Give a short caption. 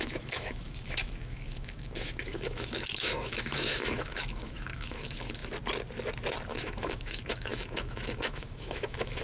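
Close-miked eating of king crab legs: crunching, biting and chewing, with many sharp crackles.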